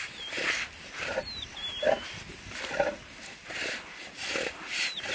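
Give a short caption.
Lions feeding on a warthog carcass.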